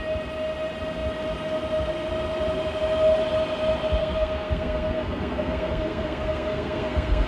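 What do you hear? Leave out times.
PKP Intercity ED161 electric multiple unit moving through the station: wheel and rail rumble with a motor whine that slowly rises in pitch, growing louder towards its peak.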